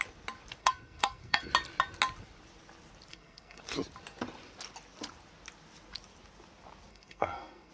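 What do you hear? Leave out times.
Someone eating at a table: chopsticks and a spoon clicking and clinking against stainless steel bowls and dishes, with chewing in between.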